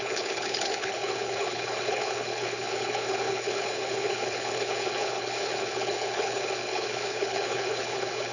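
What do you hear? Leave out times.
Rancilio Rocky flat-burr coffee grinder running steadily, grinding beans straight into a portafilter.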